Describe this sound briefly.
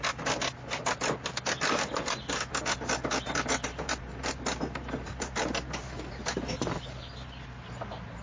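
Socket ratchet clicking rapidly in uneven runs of strokes as a bolt is backed out.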